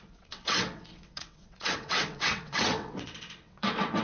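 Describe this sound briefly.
Metal clanks and knocks from handling a replacement ECM blower motor in its sheet-metal blower housing.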